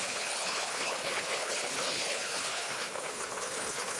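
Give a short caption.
Steam-powered circular sawmill running and cutting logs.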